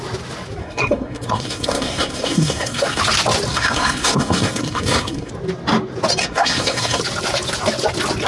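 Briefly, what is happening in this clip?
Washing up by hand: metal pots, pans and a mesh strainer clink and knock together in a sink in irregular sharp strikes, with sponge scrubbing and water between them.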